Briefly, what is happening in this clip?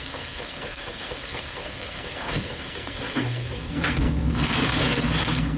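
Pancakes frying in oil in a nonstick pan, a soft sizzle with scattered clicks and taps of a spatula against the pan.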